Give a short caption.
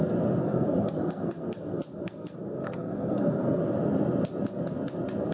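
Claw hammer striking a red-hot steel cleaver blank on an anvil block in quick runs of blows, forging the blade flat. A steady low rumble runs underneath.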